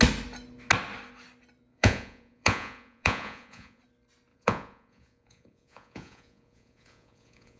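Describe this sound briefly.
Meat cleaver chopping raw turkey into pieces on a wooden cutting board: a dozen or so sharp, heavy whacks in two runs.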